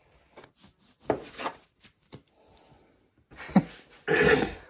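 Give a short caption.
Bread dough being cut and handled on a wooden work table: irregular thuds and knocks as the knife and dough pieces hit the boards and the scale, with quieter rubbing and scraping between them.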